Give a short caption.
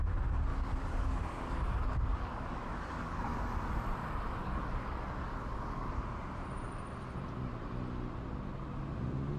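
Heritage tram running on its rails.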